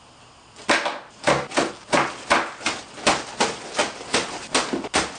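About a dozen sharp clacks, two to three a second, starting about a second in: bagged Ethernet patch cables with plastic RJ45 plugs being dropped one after another onto a tabletop.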